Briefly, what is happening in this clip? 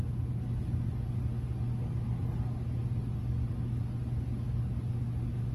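Steady low hum with a faint even hiss above it, the running noise of the ceiling fans and ventilation in a large metal building.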